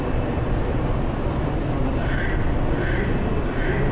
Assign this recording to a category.
Soundscapes > Urban